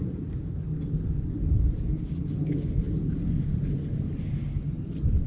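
Wind buffeting the microphone: a low, uneven rumble that gusts louder about one and a half seconds in and again near the end. Faint crackling ticks and rustles run over it from about one and a half seconds in.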